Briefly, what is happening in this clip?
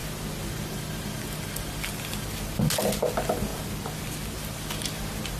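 Foil wrapper of a chocolate surprise egg crinkling as it is peeled off.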